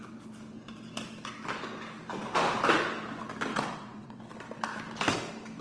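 Rustling and light knocks of small packaging and products being handled, in irregular bursts, loudest around the middle, over a faint steady hum.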